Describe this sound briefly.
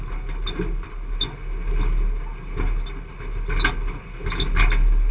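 Jeep driving slowly over a rocky trail, heard from a camera mounted on its front: a low steady rumble with frequent knocks and rattles as it jolts over the rocks.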